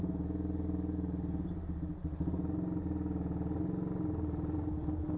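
Motorstar Z200 motorcycle engine, converted to a classic build with a custom exhaust pipe, running steadily at low revs as the bike rolls off in first gear.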